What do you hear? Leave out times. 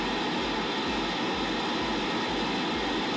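Handheld gas brazing torch flame roaring steadily while the copper suction line is brazed onto the refrigerator compressor.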